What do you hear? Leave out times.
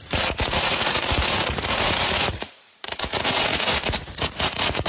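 Warrior Fireworks Fury Fountain, a ground fountain firework, spraying sparks with a steady hiss thick with rapid crackling pops.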